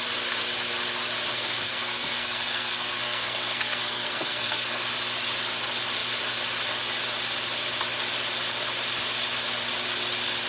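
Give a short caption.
Bacon frying in melted margarine in a cast-iron skillet: a steady sizzle and hiss, with a couple of faint ticks. A low steady hum sits underneath.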